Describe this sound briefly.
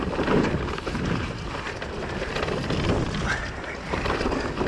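Riding noise from a mountain bike going down a wet, muddy trail: wind buffeting the camera microphone over the rumble and rattle of the bike.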